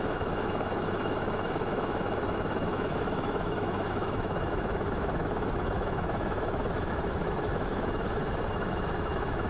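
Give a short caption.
Helicopter in flight, running steadily: a dense, even rotor and engine noise with thin, steady high-pitched whines over it.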